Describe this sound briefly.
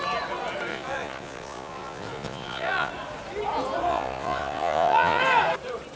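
Shouting voices of players and spectators at a soccer match: short calls and yells come and go over the background.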